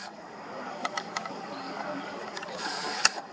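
Camera mechanism and handling noise while zooming in: two brief hissy rustles, each ending in a sharp click, with a few fainter ticks between them.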